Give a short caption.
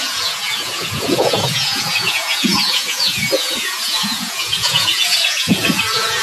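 Birds chirping and singing over and over in the background, with scattered soft low thumps.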